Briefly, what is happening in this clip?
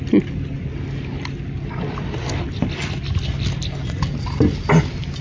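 A small channel catfish being handled in a landing net: scattered clicks, knocks and rustles of the net and hands.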